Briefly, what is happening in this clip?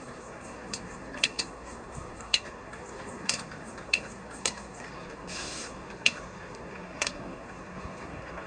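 Handling noise from a cordless angle grinder being turned over in the hands: about nine sharp clicks and taps of its plastic and metal housing.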